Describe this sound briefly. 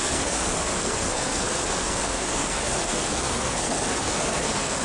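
Swollen, muddy river in flood rushing through its channel: a steady, even rush of fast water.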